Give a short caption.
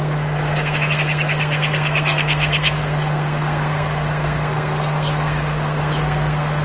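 Small birds calling: repeated short, high chirps that each drop sharply in pitch, over a steady low hum.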